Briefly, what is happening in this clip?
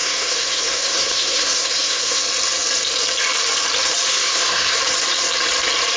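Marinated chicken pieces sizzling in hot olive oil in a pot as they are dropped in by hand.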